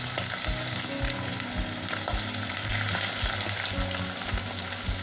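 Chicken thigh pieces sizzling skin-side down in hot rice oil in a Staub cast-iron pot: a steady frying hiss with scattered small pops and crackles as the skin renders out its fat.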